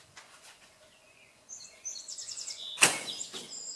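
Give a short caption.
One arrow shot from a Bear Super Mag 48-inch, 45-pound recurve bow.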